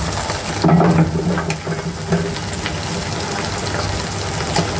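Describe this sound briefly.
Eggs frying in oil in a nonstick pan: a steady sizzle dotted with small pops and crackles.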